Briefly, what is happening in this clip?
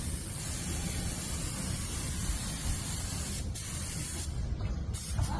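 Compressed-air gravity-feed spray gun spraying automotive top coat: a steady, loud hiss of atomizing air and paint.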